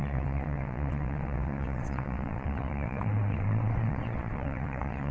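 A low mechanical hum that shifts a little in pitch, over outdoor background noise, with a few faint taps.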